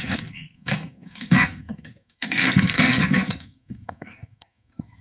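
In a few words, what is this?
TV back cover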